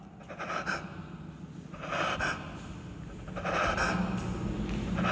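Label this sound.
breathing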